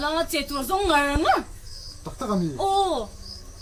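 Speech: a woman's voice talking in two phrases, with faint high insect chirps behind.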